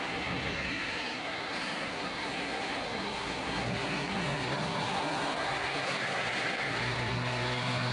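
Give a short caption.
Traffic on a rain-wet city street: passing cars' tyres hiss in swells over a steady wash of noise.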